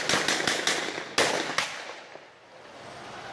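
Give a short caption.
Gunshots echoing.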